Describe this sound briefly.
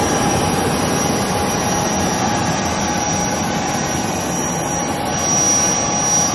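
Jet aircraft engine running, a steady loud rush of noise with a thin, steady high whine over it.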